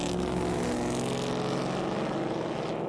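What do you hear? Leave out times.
A string of cars passing one after another at speed, their engine notes climbing and falling as each goes by, with a rush of tyre and wind noise at each pass.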